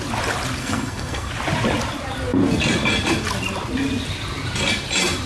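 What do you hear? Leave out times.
Hands digging and splashing in shallow muddy water, with a handful of short wet slaps and squelches.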